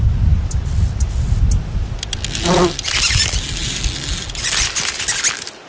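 A brief buzzing chirp about two and a half seconds in, then a dry rustling, crackling hiss over a low wind rumble, all dropping away near the end.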